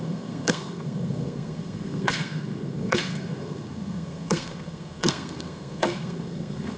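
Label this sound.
knife chopping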